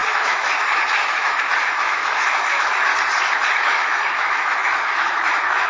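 Audience applauding: steady, sustained clapping from a room of seated people.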